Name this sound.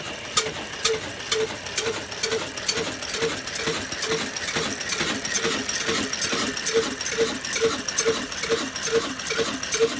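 diesel engine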